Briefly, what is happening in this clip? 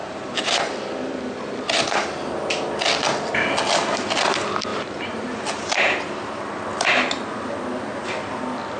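Kitchen knife slicing a red onion thinly on a plastic chopping board.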